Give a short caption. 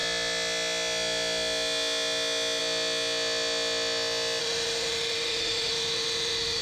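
Abrasive cut-off disc in a robotic fettling machine, running and cutting femoral castings from their casting tree: a loud, steady whine made of several held tones.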